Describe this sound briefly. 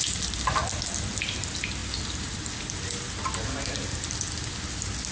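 Tilapia fillets pan-frying in hot oil.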